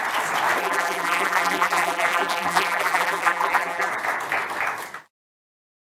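Audience applauding, a dense patter of many hands clapping that cuts off abruptly a little after five seconds in.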